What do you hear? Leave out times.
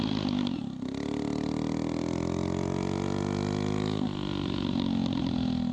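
Yamaha QA50 minibike's small engine running under way, its pitch climbing as it is throttled up and dropping back several times.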